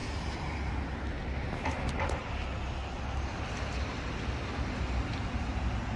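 Road traffic noise: a steady low rumble of motor vehicles, with two short sharp clicks about two seconds in.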